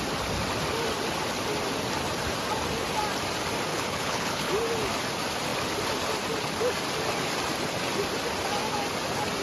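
River water rushing steadily, a fast stream running loud and unbroken. Faint short voice-like sounds come through it now and then.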